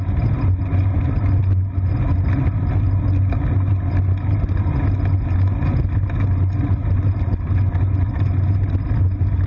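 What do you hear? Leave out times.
Steady low rumble of a bicycle rolling over pavement, picked up through the seat-post-mounted GoPro Hero 2 in its housing, with ride vibration.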